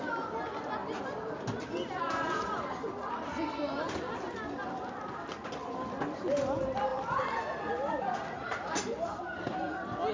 Cour, collège de Saint-Estève, Pyrénées-Orientales, France - Cour, à l'intercours
Dans la cour.
Passage d'élèves à l'intercours.
Preneur de son : Steven.